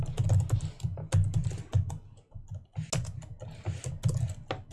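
Typing on a computer keyboard: a fast run of keystroke clicks, each with a dull thud, broken by a pause of about half a second a little past the middle.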